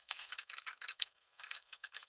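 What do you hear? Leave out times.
Irregular light metallic clicks and short scrapes: the brake-line fittings being threaded into a master cylinder and tightened down with a tool.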